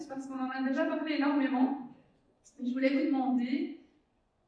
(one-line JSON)
{"title": "Centre, Ottignies-Louvain-la-Neuve, Belgique - Psychology course", "date": "2016-03-23 11:15:00", "description": "In the huge Socrate auditoire 41, a course of psychology, with to professors talking. Audience is dissipated.", "latitude": "50.67", "longitude": "4.61", "altitude": "117", "timezone": "Europe/Brussels"}